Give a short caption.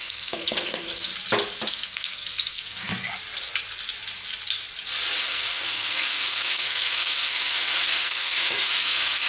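Sliced food frying in oil in an aluminium wok, sizzling steadily, with a spatula scraping and knocking against the pan.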